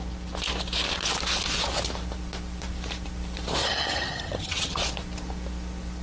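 Pages of a paperback Bible being turned by hand: soft paper rustles, with a few light taps of the pages, in two main flurries about a second in and again around three and a half seconds in.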